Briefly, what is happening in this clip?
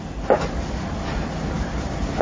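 Kitchen knife slicing soft, peeled tomatoes on a cutting board: a sharp knock each time the blade goes through and strikes the board.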